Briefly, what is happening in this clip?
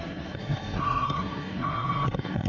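Outdoor street noise with a vehicle running as a steady low rumble.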